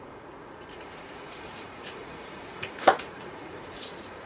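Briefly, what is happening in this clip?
Oreo cookies being twisted apart and their cream scraped off with a small spatula: quiet scraping and handling with about seven short, sharp clicks and taps.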